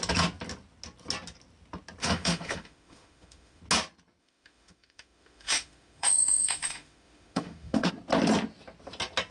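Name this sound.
drill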